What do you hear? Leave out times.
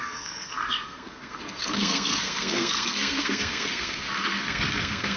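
Liquid poured from a plastic jug through a plastic funnel into another jug.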